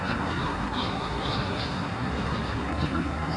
Sevilla, Provinz Sevilla, Spanien - Sevilla, parlament city park, birds
In the city park at the parlament building. The sound of birds in the high palm trees and cars and motorcycles from the nearby street on a warm autum afternoon.
international city sounds - topographic field recordings and social ambiences